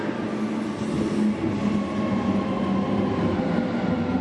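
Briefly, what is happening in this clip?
Electric passenger train approaching and growing louder, its motor whine made of several tones that slowly fall in pitch.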